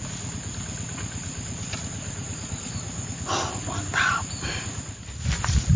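Insects buzzing steadily in one high, even tone, with a few low thumps near the end.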